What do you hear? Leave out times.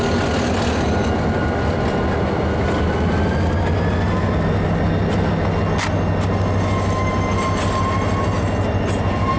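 A freight train of tank wagons passing close behind an EMD diesel-electric locomotive.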